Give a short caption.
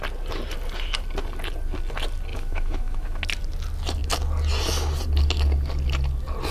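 Close-miked chewing and crunching of food eaten by hand.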